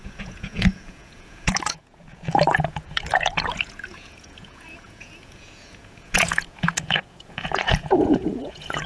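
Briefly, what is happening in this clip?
Water sloshing and splashing around a handheld waterproof action camera, with irregular knocks and rubbing from the camera being handled.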